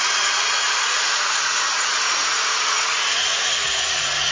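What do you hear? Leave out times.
Ryobi corded circular saw with a 160 mm blade running free at full speed, a steady motor whine over the rush of the spinning blade.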